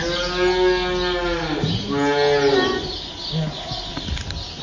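A cow mooing twice: one long, steady call of about two seconds, then a shorter one.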